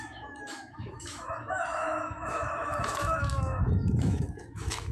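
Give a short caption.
Drawn-out animal calls.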